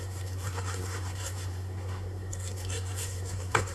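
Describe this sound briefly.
Chef's knife slicing through a blackened chicken breast and knocking on a plastic cutting board: a few short, sharp taps spread through, faint over a low steady hum.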